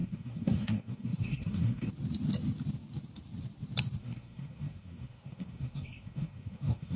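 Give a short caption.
Rustling handling noise close to a clip-on microphone as hands work with a small fish and hook, with a few sharp clicks.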